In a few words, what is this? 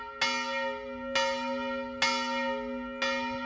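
church bell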